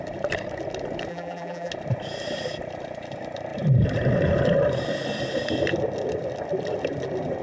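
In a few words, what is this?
scuba regulator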